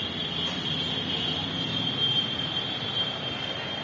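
Ambient noise of an elevated metro station platform: a steady low rumble with a steady high-pitched whine that stops just after the end.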